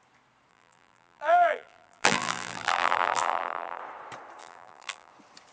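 A short shouted call, then about half a second later a shotgun shot at a clay target. The report echoes and dies away over about three seconds, and a few faint clicks follow.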